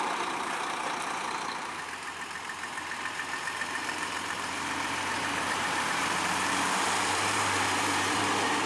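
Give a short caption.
UD Quester heavy trucks with GH8E and GH11 diesel engines, heard one after another as each drives past.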